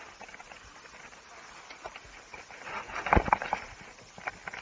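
Ski gear clicking and knocking on snow over a faint hiss, with a cluster of sharp knocks about three seconds in.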